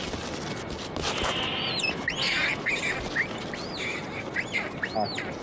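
A string of short, high-pitched animal calls, each rising and falling in pitch, beginning about one and a half seconds in and repeating until near the end.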